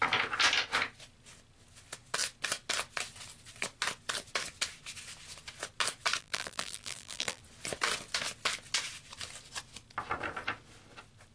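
A deck of tarot or oracle cards shuffled by hand: a brushing slide of cards, then a long run of quick card snaps, several a second, and another brushing slide near the end.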